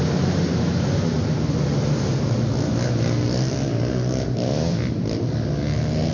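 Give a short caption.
Several racing quads (ATVs) running laps together, their engines revving up and down as they go around the track, echoing in an indoor arena.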